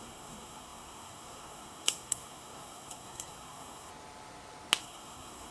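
Dehydrated chicken-heart dog treats being snapped and broken apart between the fingers: a few short, crisp cracks, the loudest about two seconds in and again near five seconds, with a couple of smaller ticks between.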